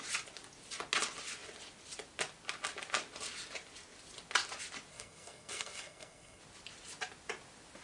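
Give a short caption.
Tarot deck being shuffled by hand: a run of irregular papery riffles and card taps.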